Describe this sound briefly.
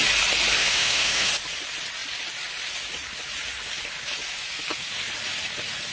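Diced swordfish sizzling in hot oil in a frying pan, stirred with a wooden spatula that knocks now and then against the pan.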